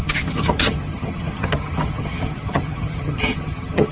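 Flathead screwdriver turning a sun visor's mounting screw in a car's ceiling, with scattered small clicks, a brief scrape a little past three seconds in and a sharp click about four seconds in.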